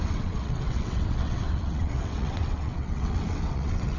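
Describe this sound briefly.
Freight train of boxcars rolling past close by: a loud, steady rumble of steel wheels on the rails.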